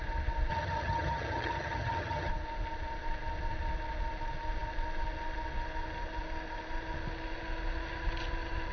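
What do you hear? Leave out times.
Electric bike's motor whining steadily under power.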